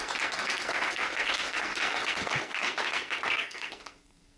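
Audience applauding at the end of a lecture, a dense patter of many hands clapping that dies away about four seconds in.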